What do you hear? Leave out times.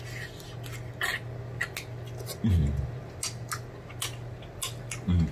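Close-miked mouth sounds of a man chewing a green-lipped mussel in sauce.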